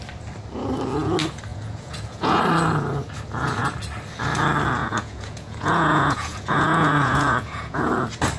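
A small Portuguese Podengo growling in play while gripping and tugging a plush toy: a run of about seven short growls, one after another, starting about half a second in.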